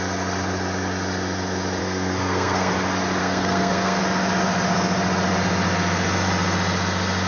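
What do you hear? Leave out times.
The 49 hp Yanmar diesel engine of a Cooks AC3649 portable bandsaw mill running steadily.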